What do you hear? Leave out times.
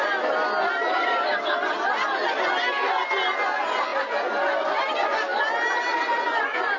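A crowd of many voices talking and calling out over one another, loud and continuous.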